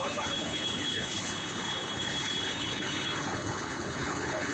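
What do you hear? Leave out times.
Steady outdoor background noise with faint distant voices.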